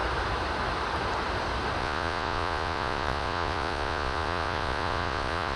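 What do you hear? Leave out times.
Steady rushing outdoor background noise with a few faint ticks.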